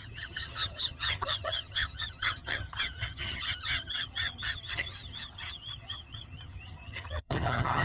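A cat lapping water, a quick regular run of soft clicks about three or four a second, with a repeated high chirping over the second half. Near the end it cuts abruptly to a much louder low rumble.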